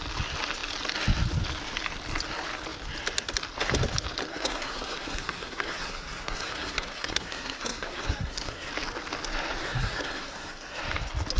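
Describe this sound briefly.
Mountain bike riding down a dirt singletrack: tyres rolling over dirt and stones, with many sharp clicks and rattles from the bike and occasional low thumps.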